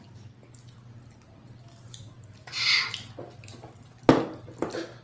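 Wet eating and drinking noises at a meal eaten by hand: faint smacking, a short hissy slurp about halfway through, then a cup set down on the table with a sharp knock, followed by a lighter knock.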